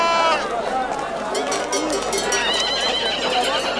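Busy crowd ambience of many overlapping voices, with a high drawn-out call at the start and livestock calling about three seconds in.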